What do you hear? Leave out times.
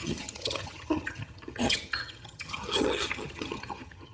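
Close-up eating sounds of boiled chicken: irregular chewing, biting and wet mouth and lip smacking from several people.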